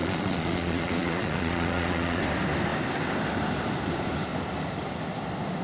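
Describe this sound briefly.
A long-distance passenger train's coaches rumble and clatter past on the track, wheels clacking over rail joints.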